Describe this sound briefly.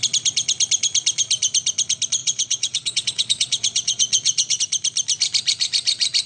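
Lovebird 'ngekek'.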